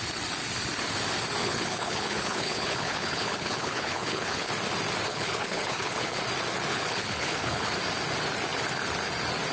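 Heavy rain falling steadily, a loud, even rushing hiss.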